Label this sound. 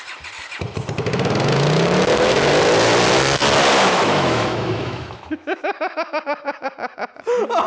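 motorcycle engine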